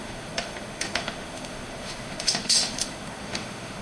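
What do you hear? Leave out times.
Small screwdriver tightening the screws of a stock AMD CPU cooler down onto the motherboard: scattered light metallic clicks and ticks.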